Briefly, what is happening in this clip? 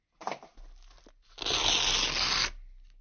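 Velcro hook-and-loop strips being peeled apart by hand in four long crackling rips, with short pauses between them.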